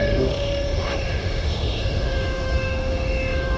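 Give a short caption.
Electric ducted fan of a 64 mm RC MiG-15 model jet whining in flight, its pitch drifting slowly up and down.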